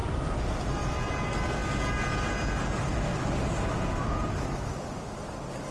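Boat engines running with the wash of water as motorboats pass on the river, a steady rumble. A pitched tone sounds over it from about half a second in for two seconds or so. The rumble eases near the end.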